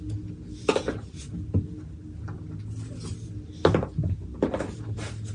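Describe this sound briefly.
Scattered soft knocks and clatters of toy blocks being handled and set down on a foam play mat, over a faint low steady hum.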